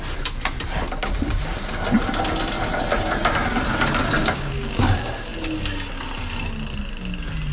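Bicycle chain and freewheeling rear hub wheel of an electric trike turning with a steady mechanical whir that drops in pitch over the last few seconds as it slows.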